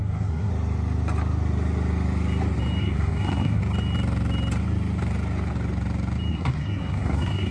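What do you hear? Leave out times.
Worky Quad WX15 skid steer loader's engine running steadily.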